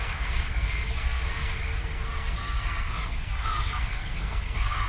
04:00 Berlin, Buch, Moorlinse - pond, wetland ambience
Deutschland